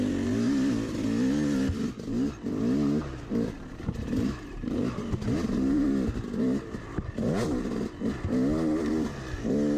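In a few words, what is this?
dirt bike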